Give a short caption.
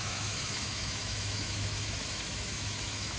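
Ground meat sizzling on a Blackstone flat-top griddle, a steady frying hiss.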